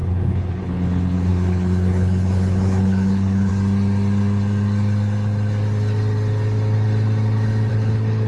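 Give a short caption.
Audi S3's 1.8-litre turbocharged four-cylinder heard from inside the cabin while driving at highway speed.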